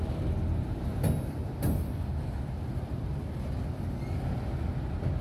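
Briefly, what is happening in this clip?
Freight cars rolling slowly over a steel girder overpass: a steady low rumble of wheels on rail.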